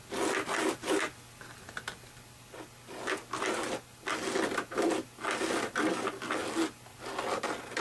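A thin stick scraping and dabbing epoxy on the taped foam wing and in the foam cup: a series of short, irregular scrapes and rubs.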